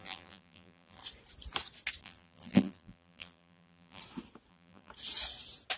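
A stack of glossy chrome baseball cards handled and flipped through by hand: faint dry swishes and small clicks as the cards slide over one another, in irregular bursts with short pauses. There is a sharper soft knock about two and a half seconds in.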